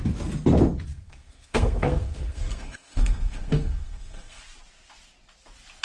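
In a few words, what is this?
power tool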